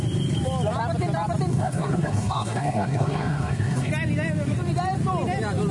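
Several men talking over one another, over a steady low rumble.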